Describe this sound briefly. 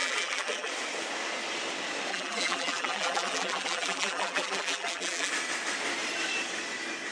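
Intermodal freight cars of a passing train rolling by, steel wheels running over the rails with a dense, steady noise and many small knocks.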